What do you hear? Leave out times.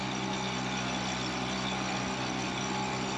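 Suzuki 9.9 kicker outboard motor running steadily in gear, pushing the boat at low trolling speed.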